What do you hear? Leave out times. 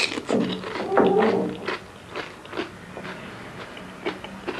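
Close-up crunching and chewing of panipuri: crisp fried puri shells cracking between the teeth in many sharp crunches, with wet chewing of the spicy water-filled puri in between.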